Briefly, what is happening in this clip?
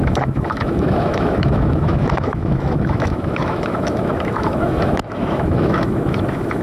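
RS Aero sailing dinghy moving through choppy water, its hull rushing and slapping through the waves, with wind buffeting a deck-mounted action camera's microphone.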